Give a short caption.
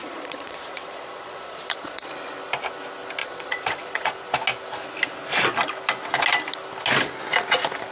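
Irregular clicks, clinks and rattles of hands and tools working small metal parts and cables inside an opened satellite receiver's metal case.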